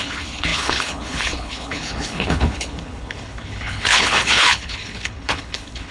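Hands handling a scrapbook paper page on a cutting mat: scattered light taps and clicks, and a paper rub lasting about half a second a little after three and a half seconds in.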